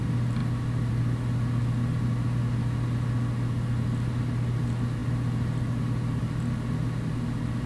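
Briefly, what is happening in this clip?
Steady low mechanical hum of room background noise.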